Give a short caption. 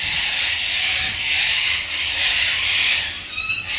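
Sulphur-crested cockatoos screeching.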